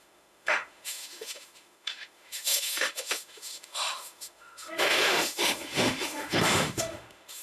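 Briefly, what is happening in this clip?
Gloved hands handling and rubbing a rusty bench grinder's motor housing and steel base.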